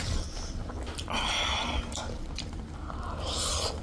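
Close-miked eating sounds: a person chewing a soft, saucy spoonful of gilo chatpate, with wet mouth noises and a couple of sharp clicks about halfway through.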